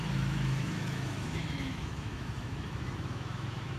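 Motor scooter engine humming steadily while riding, with wind noise on the microphone.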